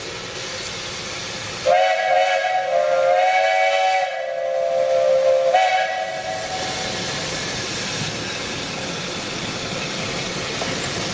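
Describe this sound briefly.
Steam locomotive whistle blowing as a chord of several tones.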